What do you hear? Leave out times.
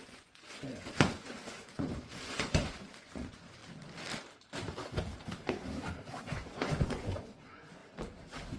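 Packing material in a parcel crinkling and rustling as hands dig through it for beer bottles, with irregular sharper crackles throughout.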